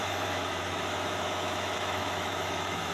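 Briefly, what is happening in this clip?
Caterpillar D8R bulldozer's six-cylinder diesel engine running steadily under load as it pushes soft, wet material.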